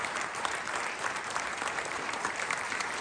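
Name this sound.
audience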